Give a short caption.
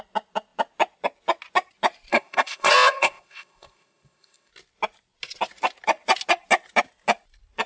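Chicken cackling.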